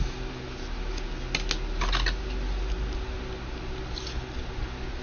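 Small sharp clicks and taps of trading cards and rigid plastic top loaders being handled, a card being slid into a top loader, most of them bunched together from about a half to two seconds in. A steady low hum runs underneath.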